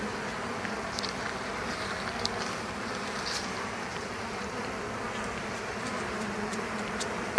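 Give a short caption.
Honey bees buzzing in a steady hum around an opened hive while honey frames are being taken out.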